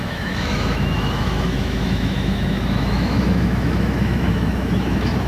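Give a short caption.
Small diesel locomotive of a rail-maintenance work train moving off slowly, its engine a steady low drone that swells as it pulls away.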